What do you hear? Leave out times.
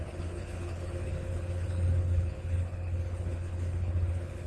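Steady low engine drone of a Venice vaporetto water bus under way, with a few faint steady hums above the rumble.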